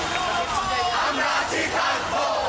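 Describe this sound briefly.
A marching crowd of protesters shouting slogans, many voices at once.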